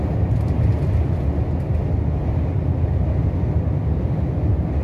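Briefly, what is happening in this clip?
Coach's engine and tyre rumble heard from inside the passenger cabin, cruising at motorway speed; a steady low noise throughout.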